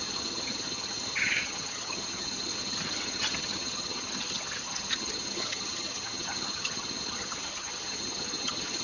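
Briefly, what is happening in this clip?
Steady high-pitched chorus of insects, with three short chirps from another creature spread through it.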